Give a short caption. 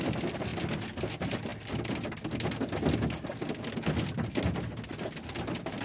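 Heavy rain beating on a pickup truck's cab and windows, heard from inside the cab: a dense, steady patter of drops.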